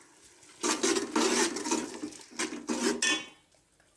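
Metal ladle stirring and scraping a thick tomato-onion masala around an aluminium pot, with a few sharp clinks against the pot. It starts about a second in and stops shortly before the end.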